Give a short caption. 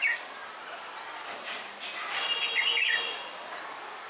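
Red-whiskered bulbuls singing in three short bursts of quick chirping phrases.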